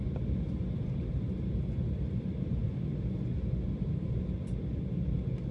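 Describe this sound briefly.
Inside the cabin of an airliner taxiing after landing: a steady low rumble from the idling engines and the rolling wheels.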